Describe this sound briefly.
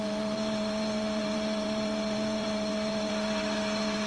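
Thickness planer running with a steady hum, taking two passes of a rosewood handle blank.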